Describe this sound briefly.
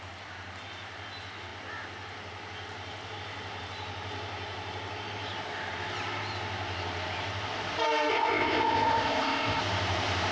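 WDG4 diesel locomotive (EMD GT46MAC, 16-cylinder two-stroke) approaching with a passenger train, its engine throb growing louder.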